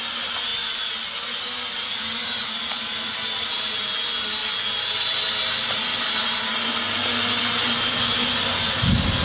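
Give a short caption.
Small quadcopter drone hovering and flying, its propellers giving a steady high-pitched whine that wavers slightly in pitch as it manoeuvres.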